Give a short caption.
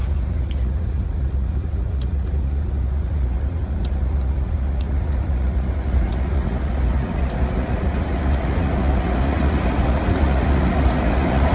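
Steady low rumble and rushing air noise in a Mercedes-Benz Vito van cabin.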